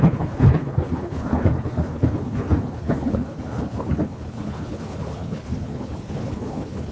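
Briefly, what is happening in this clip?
Thunder rumbling over steady rain in a thunderstorm.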